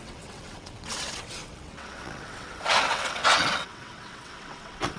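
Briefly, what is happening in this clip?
A few knocks and clanks of stainless steel pots and gear being handled.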